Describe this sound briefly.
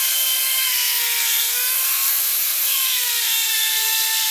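Electric plunge router cutting a circular groove into particleboard: a high, steady motor whine over the hiss of the cut.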